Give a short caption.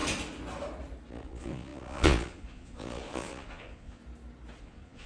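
Knocks and clatter of a kitchen oven being handled, likely its door being shut.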